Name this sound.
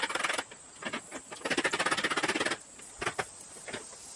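roll-up door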